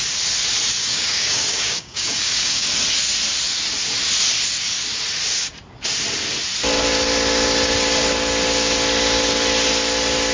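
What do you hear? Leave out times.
Gravity-feed spray gun hissing as it sprays clear coat onto a motorcycle fairing, the trigger let go briefly a few times.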